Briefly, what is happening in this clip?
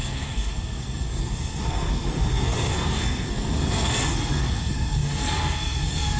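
Korean Air Airbus A220-300's Pratt & Whitney PW1500G geared turbofan engines spooling up on the runway for takeoff.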